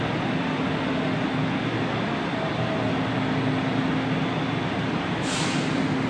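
Busan Metro Line 1 electric train standing at the platform: a steady hum and rush of its running equipment with a constant low tone, and a short burst of air hiss about five and a half seconds in.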